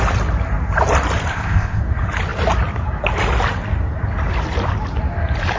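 Rubber wellington boots wading through shallow lake water, a slosh with each step about once a second, over a steady low rumble.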